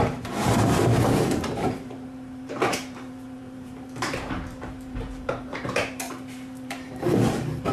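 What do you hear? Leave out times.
A CRT television's plastic cabinet and circuit board being handled and fitted back together.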